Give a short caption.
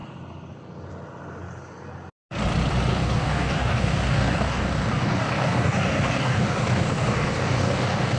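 An engine running steadily at an even speed.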